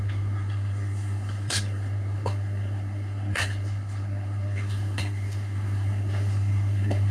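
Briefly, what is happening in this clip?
A steady low hum with sharp, isolated clicks scattered through it, about seven in all.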